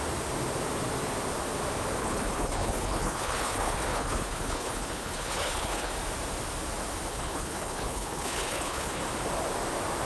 Faubourg-Montmartre, Paris, France - Sainte Cécile - Paris un 8 mai, une ville sans voiture
H4n + AKG C214